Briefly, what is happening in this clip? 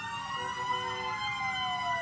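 Several fire truck sirens sounding at once, slow rising-and-falling wails overlapping fast repeating yelps, over the low rumble of the trucks' engines as they roll slowly past.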